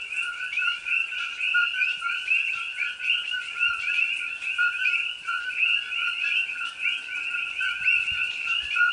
At dusk, the Coqui frogs — an invasive species from Pure Rico — begin peeping. It’s the males who make this sound. They make a low ‘CO’ then a high pitched ‘QUI!’ at a fairly earsplitting volume (>100dB). The ‘CO’ means, “Hey other frog dudes, stay away, this is my turf” and the ‘QUI’ means, “Heyyyy ladies….” Recorded in MS stereo using an android phone and a zoom AM7 USB microphone / preamp.
9 June 2022, 20:00